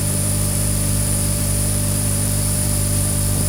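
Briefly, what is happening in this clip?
Steady electrical mains hum and buzz with constant hiss, the noise floor of an old film soundtrack transfer.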